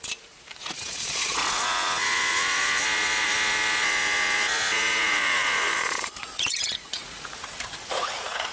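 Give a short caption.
Metal engine parts and hand tools clinking and knocking as a single-cylinder diesel engine is reassembled.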